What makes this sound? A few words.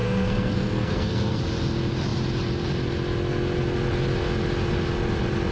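motorcycle engine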